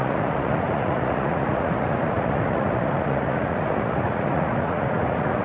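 Steady rushing of a nearby mountain stream, an even unbroken roar of flowing water.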